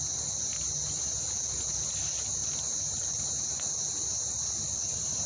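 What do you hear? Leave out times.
Steady, unbroken high-pitched shrilling of a chorus of forest insects.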